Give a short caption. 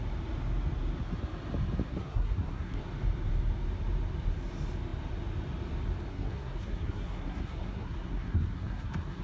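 Cabin sound of a BMW X7 under way and gaining speed: a steady low road and engine rumble.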